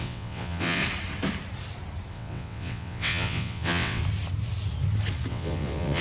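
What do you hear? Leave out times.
Several sharp clicks and knocks from a steel tool box being handled, over a steady low hum.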